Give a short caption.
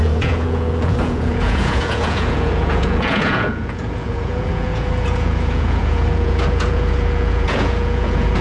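A scrap-yard grapple machine's engine and hydraulics run with a steady drone, with metal clanks and knocks from scrap being handled.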